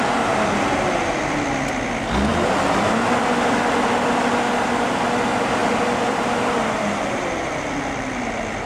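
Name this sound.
tractor engine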